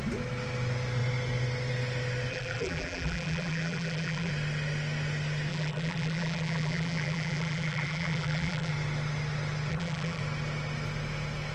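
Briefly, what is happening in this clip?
Desktop FDM 3D printer running a print: its stepper motors give a steady low hum-whine whose pitch steps to new notes as the moves change.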